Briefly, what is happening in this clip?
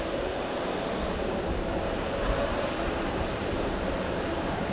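Street traffic: a steady low engine rumble from vehicles, slowly growing louder.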